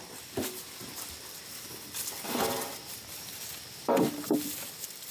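Knocks of a large metal pot and aluminium tray being handled. About four seconds in come two loud clanks with a brief metallic ring as a whole skinned carcass is dropped onto the tray.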